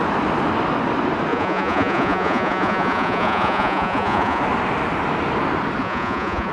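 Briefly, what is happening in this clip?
Airbus A320-214 on final approach, its two CFM56 turbofan engines at approach thrust making a steady jet noise with a faint whine that slowly falls in pitch as it passes.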